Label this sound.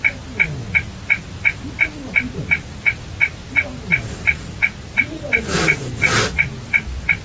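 turn signal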